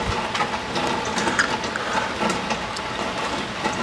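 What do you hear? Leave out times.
Light rain falling: a steady hiss with many scattered small drips and ticks, starting after a brief silence.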